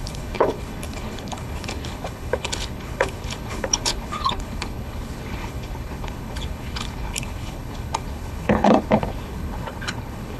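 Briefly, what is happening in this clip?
Hand tools clicking and clinking at irregular intervals: a ratchet, extension and spark plug socket working in the spark plug wells as the plugs are loosened and pulled.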